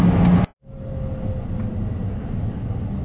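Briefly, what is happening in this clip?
Electric passenger train running at speed, heard from inside the carriage.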